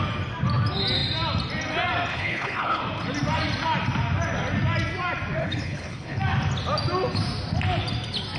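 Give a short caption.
Basketball bouncing on a hardwood gym floor amid continual overlapping shouts and chatter from players and spectators, echoing in a large hall.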